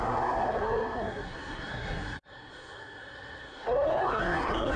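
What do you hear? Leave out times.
Electric RC monster truck's motor and drivetrain whining up in pitch each time the throttle is opened, several times, over a steady low rush of noise.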